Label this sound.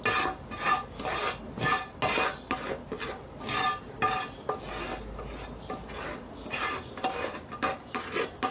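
spatula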